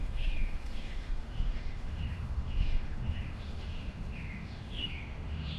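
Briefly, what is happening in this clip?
Small birds chirping.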